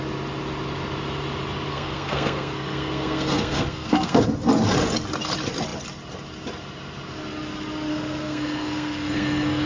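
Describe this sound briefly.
Excavator's diesel engine running steadily as its bucket grinds against a brick wall.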